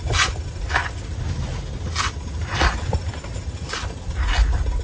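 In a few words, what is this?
spoon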